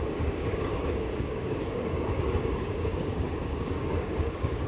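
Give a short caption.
A long rake of passenger train coaches rolling past, their steel wheels rumbling steadily on the rails.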